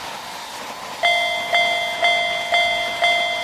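Railroad crossing warning bell dinging about twice a second, starting about a second in: the signal that a train is approaching and the barrier is down.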